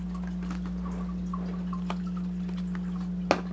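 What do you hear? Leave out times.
Steady low electrical hum.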